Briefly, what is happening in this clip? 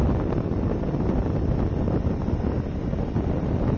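Steady, loud wind buffeting the microphone of a moving vehicle, a low rumble of wind and road noise with no distinct events.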